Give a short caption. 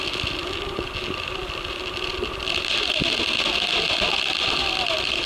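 Ground fountain fireworks spraying sparks with a steady hissing crackle.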